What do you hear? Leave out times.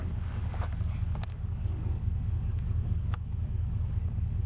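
A pickup truck's engine runs at low speed under load as it tows a loaded car trailer along a rough dirt road and passes close by. Gravel crunches and rattles under the tyres.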